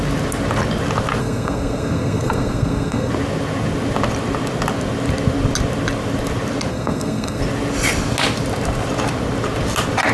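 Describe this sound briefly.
Scattered sharp clicks and light scraping of small plastic parts and a cable connector being handled as a breakout cable is fitted to the pi-top hub board in its plastic laptop case.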